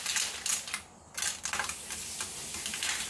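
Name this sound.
clam shells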